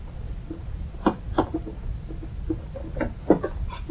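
A few faint, irregular plastic clicks and taps as a foam Nerf dart is fed into the cannon of a Hasbro Millennium Falcon toy.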